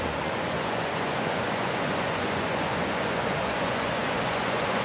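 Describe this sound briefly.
The Torrente Gorgazzo stream roaring as it pours over man-made drops in its channel: a steady, even rush of water.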